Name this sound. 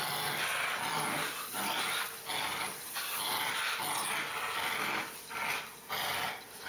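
puppy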